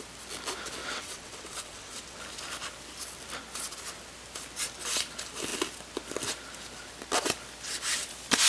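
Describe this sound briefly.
Hands rubbing and pressing stretch fabric down onto a glue-sprayed foam glove: soft, irregular rustles and swishes of fabric, with a few light knocks of handling.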